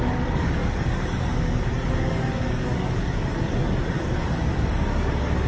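Steady, loud rumble and hiss of a running vehicle.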